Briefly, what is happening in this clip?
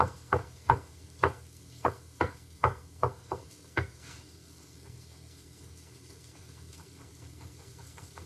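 Chef's knife chopping cauliflower into rice-sized pieces on a wooden chopping board.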